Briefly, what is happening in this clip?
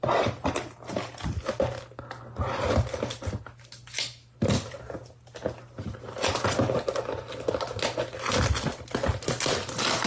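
Plastic wrapper being torn off a Bowman baseball card box and crinkled in the hands.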